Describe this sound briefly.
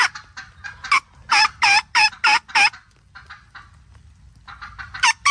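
Wild turkeys calling.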